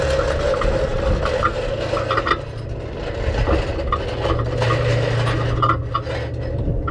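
Race car engine idling while stopped, heard from inside the cabin as a steady low hum that firms up about halfway through, with light clinks and rattles and a couple of sharp clicks near the end.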